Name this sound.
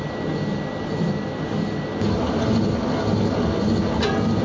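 stand mixer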